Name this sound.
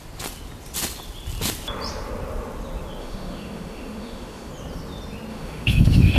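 footsteps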